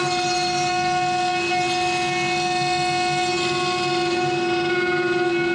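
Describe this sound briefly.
A CNC router spindle and the FoxAlien HFS-800 HEPA vacuum run together while a quarter-inch two-flute upcut bit machines pine.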